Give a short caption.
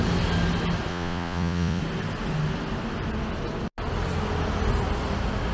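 Busy city road traffic: cars, buses and motorbikes running by with engine hum and tyre noise, steady throughout, with a couple of sudden brief gaps.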